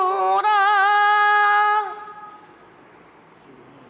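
A boy's voice chanting Quran recitation (tilawat), sliding through an ornamented phrase into a long held note. The note ends about halfway through, and the sound dies away into a faint room echo.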